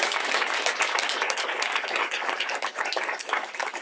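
Audience applauding, a dense patter of many people clapping that thins to scattered claps toward the end.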